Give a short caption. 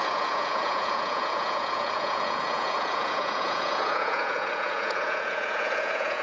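Radio-controlled scale model Volvo L250G wheel loader at work: a steady mechanical whine from its drive and hydraulics, the pitch gliding up and down as it moves and works the bucket, with gravel spilling from the bucket.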